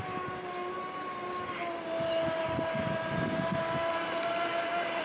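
Radio-controlled speedboat on a 6S battery, its electric motor giving a steady whine as it runs across the water. The pitch shifts about one and a half seconds in and again near the end.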